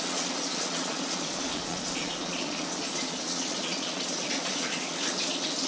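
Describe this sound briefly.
Food sizzling in a frying pan, a steady crackling hiss, with a few light clinks of a spoon against a steel pot.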